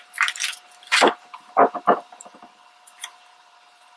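A glue stick rubbed onto a strip of magazine paper in several short strokes, with paper handling, all within the first two seconds or so, the loudest about a second in.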